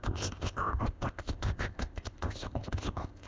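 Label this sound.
dog claws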